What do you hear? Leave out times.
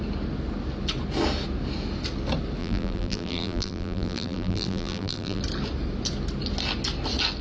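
Close-miked slurping of saucy noodles and wet chewing.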